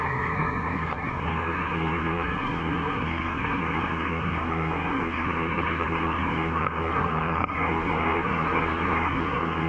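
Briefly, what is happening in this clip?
New Holland T5060 tractor's four-cylinder diesel engine running steadily under load as it pulls a Lemken cultivator through stubble, a constant drone that grows gradually louder as the tractor approaches.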